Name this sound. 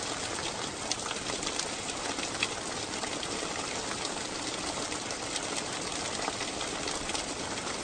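rain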